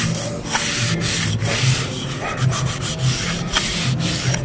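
Cloth rag rubbing oil into a charred pine board in quick back-and-forth strokes, a dry scuffing swish repeated several times a second.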